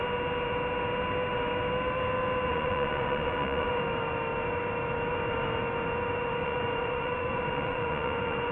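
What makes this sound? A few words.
drone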